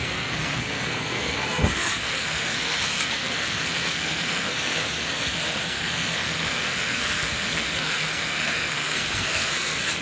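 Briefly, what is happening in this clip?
Passenger train in motion.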